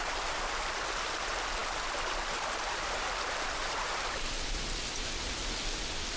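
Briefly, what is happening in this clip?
Steady rushing of a rocky mountain river, an even hiss of fast water.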